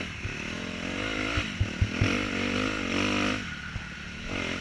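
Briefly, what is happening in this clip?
Off-road dirt bike engine revving up and down through the gears on a rough enduro track, with frequent sharp knocks and clatter as the bike takes bumps.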